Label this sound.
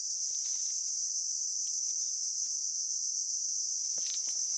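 insects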